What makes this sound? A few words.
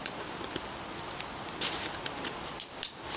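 bag buckle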